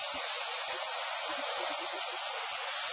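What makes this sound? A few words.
aerosol spray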